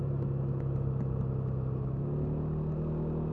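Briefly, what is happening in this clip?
Kymco Downtown 350i scooter's single-cylinder engine through its stock exhaust, running under way at a steady note. Its pitch dips and climbs back a few times.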